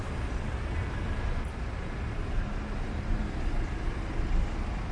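City street ambience: a steady low rumble of traffic under a general background hubbub.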